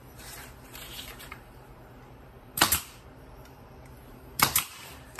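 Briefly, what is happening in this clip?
Pneumatic nailer shooting nails into a wooden trim piece.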